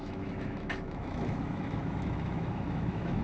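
Fishing boat's engine running steadily, with one sharp click about half a second in.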